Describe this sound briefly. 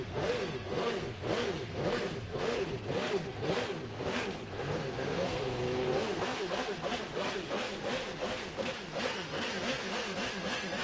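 Four-stroke V4 engine of a Honda NR500 Grand Prix racing motorcycle revved repeatedly on the stationary bike.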